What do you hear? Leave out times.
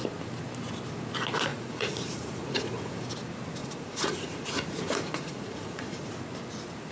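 A card scraping and tapping as it spreads thermal paste thinly across a CPU's lid: faint, irregular clicks and short scrapes with quiet gaps between strokes.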